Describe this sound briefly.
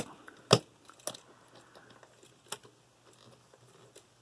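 Plastic clicks and light rubbing from the joints and panels of a War for Cybertron Springer Transformers figure being turned and folded by hand.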